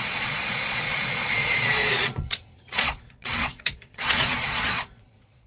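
Cordless drill boring a bolt hole through a steel table saw blade. It runs steadily, its whine climbs just before it stops about two seconds in, and then a few short, separate bursts of noise follow.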